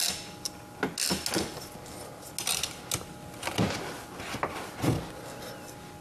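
Hand tool working the upper radiator hose clamp: irregular sharp clicks and scrapes, about six over several seconds.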